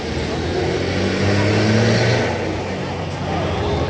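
A vehicle passing by, its engine noise swelling to a peak about two seconds in and then fading away.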